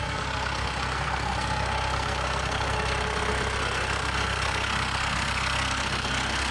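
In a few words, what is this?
tractor engine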